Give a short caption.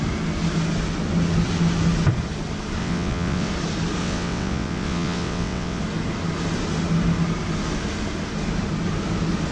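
Boat engine running steadily under way, a constant low hum over a rush of wind and water.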